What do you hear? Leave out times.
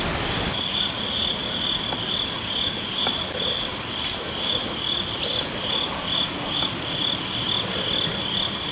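Insects chirping in the woods.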